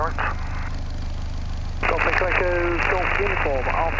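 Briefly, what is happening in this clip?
Piper Warrior II's four-cylinder Lycoming piston engine running at low taxi power, heard inside the cabin.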